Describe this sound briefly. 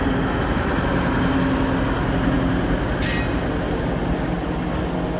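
DEMU passenger train running past.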